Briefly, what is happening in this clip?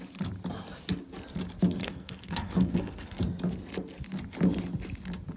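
Irregular small clicks and taps of a push-type grease gun being pumped into the grease hole at the nose sprocket of a chainsaw bar, greasing the sprocket.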